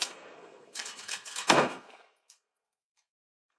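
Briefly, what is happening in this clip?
Chiappa PAK-9 9mm AK pistol firing.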